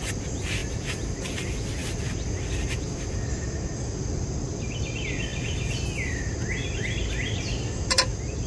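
Outdoor ambience of crickets trilling steadily high over low background noise. A run of swooping chirps comes in the middle, and there is one sharp click near the end.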